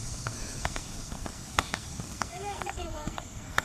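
Small inline skates clacking on asphalt as a young child takes short stepping strides: a string of irregular sharp clicks.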